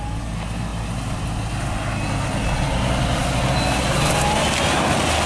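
Toyota Land Cruiser Prado crawling uphill off-road, its engine running low and steady while its tyres crunch over loose gravel and rocks. The sound builds as the vehicle comes close, loudest near the end.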